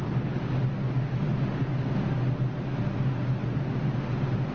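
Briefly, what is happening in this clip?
New York City subway train standing at the platform with its doors closed, giving a steady loud hum and rumble from its onboard equipment.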